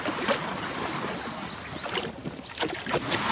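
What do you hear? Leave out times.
A bull elephant wallowing in a mud bath, wet mud and water sloshing around it.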